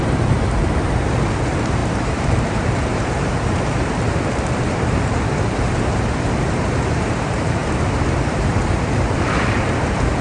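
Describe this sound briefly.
Fast-flowing floodwater and rain making a steady rushing hiss.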